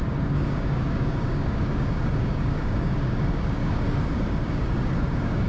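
Cabin sound of a 1988 Mercedes 260E W124 at about 200 km/h near its top speed. Its 2.6-litre straight-six runs steadily at high revs as the car pulls slowly toward its maximum. Heavy wind and road noise blend in, steady throughout.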